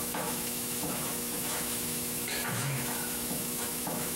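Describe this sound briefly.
Plastic spreader scraping short-strand fiberglass filler into welded seams on sheet steel: a few soft strokes over a steady background hum.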